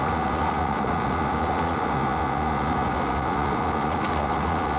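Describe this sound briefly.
A steady low mechanical hum with several steady tones, unchanging throughout, with a faint wash of water under it.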